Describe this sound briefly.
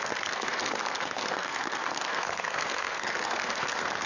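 Audience applauding, starting all at once and continuing steadily without a break.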